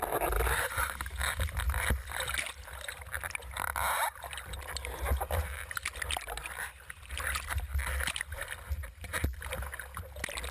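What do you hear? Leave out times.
Water rushing and splashing against a windsurf board planing at speed, under a heavy, steady rumble of wind buffeting the microphone.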